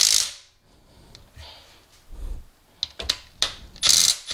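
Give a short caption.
Cordless electric ratchet loosening the rocker shaft bolts, running in short bursts.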